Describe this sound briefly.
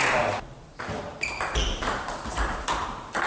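Table tennis rally: the celluloid ball clicking quickly against rackets and table.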